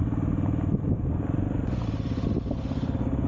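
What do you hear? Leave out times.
A vehicle driving on a rough road: its engine runs steadily under a continuous low rumble from the tyres and road.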